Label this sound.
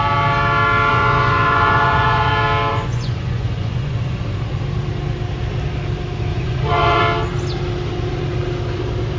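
train horn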